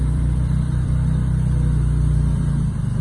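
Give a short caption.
Engine of a small cut-down pickup truck running under load as it drives off-road over a dirt mound.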